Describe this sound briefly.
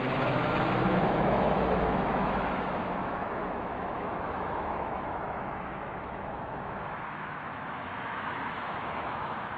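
Helicopter passing low overhead.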